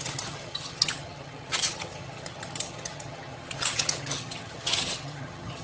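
Plastic snack packaging crinkling as it is handled, in several short crackly bursts, over a steady low hum.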